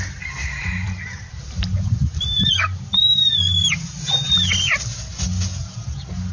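A chicken in distress giving several shrill, high calls from about a third of the way in, each call falling in pitch at its end.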